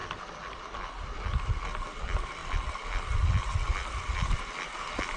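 Gusty wind rumbling on a GoPro's microphone, over a faint steady whir from a spinning reel being cranked to retrieve a spoon lure.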